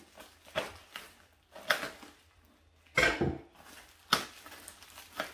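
A knife slitting a taped brown-paper parcel and the wrapping being pulled open: irregular rustling and crackling of paper and tape, with a louder knock from handling the parcel about halfway through.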